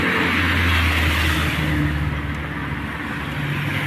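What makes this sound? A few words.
motor vehicle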